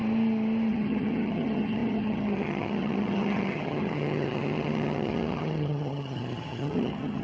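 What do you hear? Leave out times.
Diesel pickup truck engine at full throttle, pulling a weight-transfer sled. The engine note holds steady.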